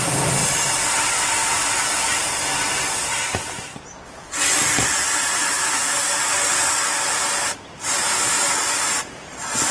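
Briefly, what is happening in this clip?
Blast cabinet gun shot blasting a metal part: a loud, steady hiss of compressed air and abrasive.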